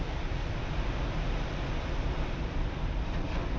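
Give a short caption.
Big surf breaking and washing over rocks, with a steady low rumble of wind on the microphone.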